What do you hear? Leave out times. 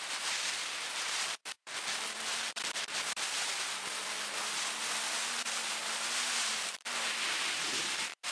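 Snowmobile engine running hard through deep powder, heard from the rider's seat over a loud rush of wind and snow spray, its pitch rising and falling.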